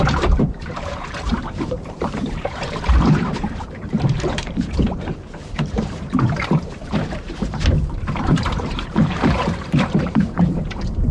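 Small fishing boat at drift: irregular knocks and thumps on the hull and deck, with water slapping the hull and clothing rustling as a shirt is pulled off.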